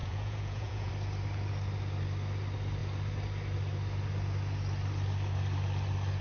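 Sonalika 4x4 20 hp mini tractor's engine running steadily as it pulls a rotavator through the soil between the millet rows: an even low hum with a steady hiss above it.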